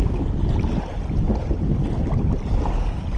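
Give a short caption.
Wind buffeting the microphone in a steady low rumble, with small waves lapping on a rocky lakeshore.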